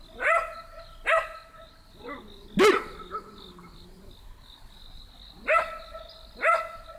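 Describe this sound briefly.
A small dog barking repeatedly, high-pitched. Quick runs of several barks alternate with single barks throughout.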